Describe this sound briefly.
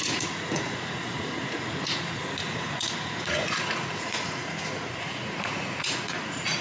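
Plastic LEGO pieces clicking as they are picked up off a table and pressed together onto a build.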